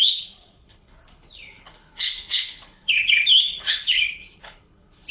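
Caged cucak hijau (green leafbird) singing loud whistled phrases with falling glides, in several bursts, ending with a short sharp rising note.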